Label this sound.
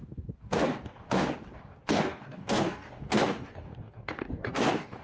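rifle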